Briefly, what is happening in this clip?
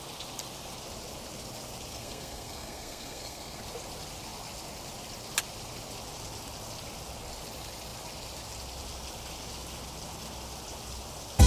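Water steadily spattering and trickling as it leaks through the cracks of a closed spillway gate.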